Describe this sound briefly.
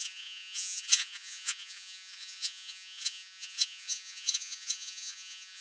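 Small metal parts, screws and hand tools clinking and rattling in a parts tray, with knocks and scrapes of the power supply's metal cover being slid back on and handled.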